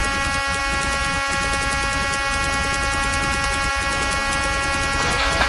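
Low, steady electrical hum with a buzzy edge, the background noise of the recording setup, unchanging throughout.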